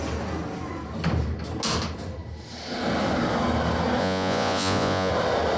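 Otis Gen2 passenger lift: the car doors slide shut with a sharp clunk, then the car sets off with a steady running noise and a faint high whine. A second, smaller knock comes near the end.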